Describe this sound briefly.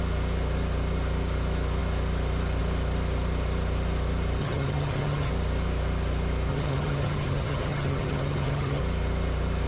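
Pressure washer's engine running steadily under load with an even rhythmic pulse.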